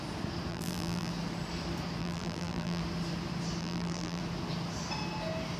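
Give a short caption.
Guangzhou Metro Line 1 train standing at a station platform: a steady low hum over the station's noise.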